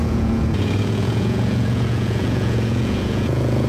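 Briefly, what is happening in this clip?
Quad bike engines running under load on a steep, rough track.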